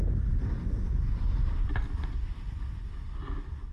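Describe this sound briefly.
Wind buffeting an action camera's microphone as a snowboard runs down a packed-snow slope, a heavy rumble mixed with the board sliding over the snow.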